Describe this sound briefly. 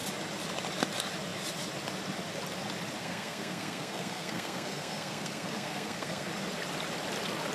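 Small rocky stream flowing steadily.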